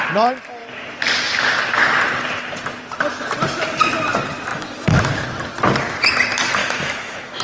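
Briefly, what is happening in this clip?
Table tennis rallies: a celluloid-type ball clicking off rackets and the table in irregular runs of short sharp hits, with a player's loud shout between points.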